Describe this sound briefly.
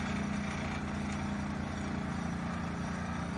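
Excavator-mounted hydraulic vibro plate compactor running, its plate vibrating rapidly against the ground, over the steady hum of the excavator's engine and hydraulics.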